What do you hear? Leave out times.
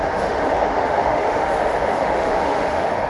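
Inside an AS-14 metro car running at speed through a tunnel: a loud, steady running noise of wheels on rail and air in the tunnel.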